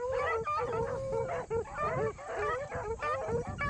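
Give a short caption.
A pack of beagles baying on a rabbit's track, many hound voices barking and howling over one another without a break.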